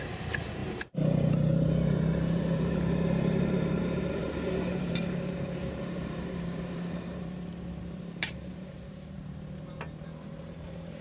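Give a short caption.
Steady low rumble of road traffic going by, swelling and easing as vehicles pass.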